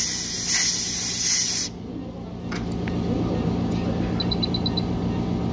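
A jet of air hissing loudly and evenly, cutting off sharply about one and a half seconds in. After it a steady low machine hum continues, with a quick run of six short high beeps near the end.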